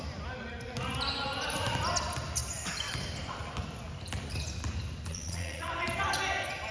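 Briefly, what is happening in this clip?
Basketball bouncing on a hardwood gym floor during play, with voices calling out on the court, all in a reverberant sports hall.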